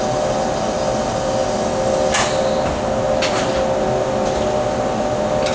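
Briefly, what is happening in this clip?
Automated battery-cell winding machine running.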